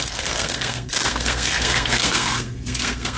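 Clear plastic packaging bag crinkling and rustling as it is pulled open and a folded green-screen sheet is drawn out and handled, with a sharper crackle about half a second in and softer rustling later.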